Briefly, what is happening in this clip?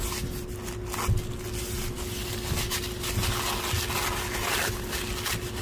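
Pink tissue paper rustling and crinkling in irregular bursts as it is unrolled and pulled off a wrapped pen.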